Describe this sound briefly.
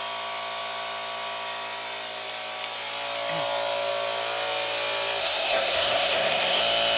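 Small 5-gallon portable air compressor running steadily, its motor and pump charging a larger air tank toward 60 psi for blowing out a sprinkler system.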